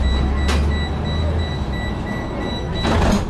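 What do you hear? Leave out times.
Interior of a Vienna tram standing at a stop, with a low rumble and scattered clicks and knocks.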